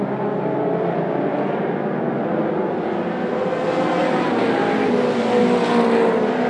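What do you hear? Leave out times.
A field of mini stock race cars running at speed on a dirt oval, several engines overlapping and rising and falling in pitch as the cars come through the turns and pass, with swells as the pack draws nearer.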